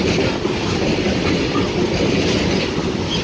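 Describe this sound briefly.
Indian Railways BCNA covered freight wagons rolling slowly past. Their steel wheels clatter steadily over the rail joints.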